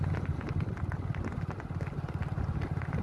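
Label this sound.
engine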